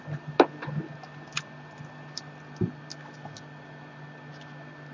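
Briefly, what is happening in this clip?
Scattered light clicks and ticks as the cracked iPad 2 digitizer glass is handled and eased up from its frame by gloved hands, over a faint steady hum.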